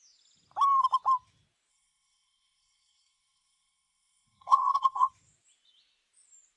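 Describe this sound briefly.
Zebra dove (perkutut) singing.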